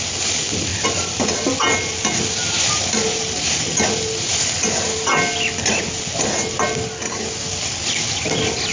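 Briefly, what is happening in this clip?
Shredded cabbage and onion sizzling as they fry in a metal kadhai, stirred and scraped with a flat metal spatula that clinks and scrapes against the pan many times.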